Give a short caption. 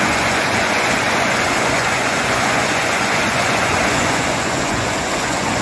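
River water rushing steadily over a rocky riffle below a dam.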